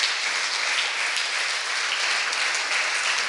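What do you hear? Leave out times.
Audience applauding steadily, a dense unbroken clapping with the children on stage clapping along.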